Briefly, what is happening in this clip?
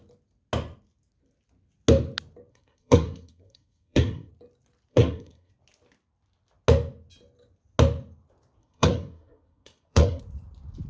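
Round carver's mallet striking a steel chisel into stone while cutting incised lettering.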